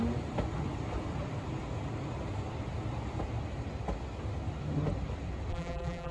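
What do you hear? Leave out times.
Passenger train running along the line behind a diesel locomotive.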